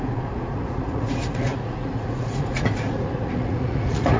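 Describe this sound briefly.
Chinese cleaver chopping bell peppers on a wooden chopping board.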